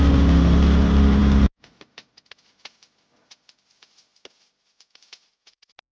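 Westinghouse portable generator's engine running steadily, cut off abruptly about one and a half seconds in. Faint scattered clicks follow.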